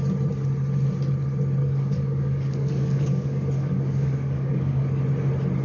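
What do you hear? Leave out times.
Interior of a Hamburg U-Bahn DT4 train car running, with a steady rumble and a constant electrical hum from the drive equipment.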